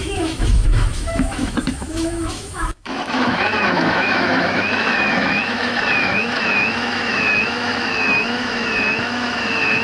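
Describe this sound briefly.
Philips electric blender puréeing green plantain slices in water.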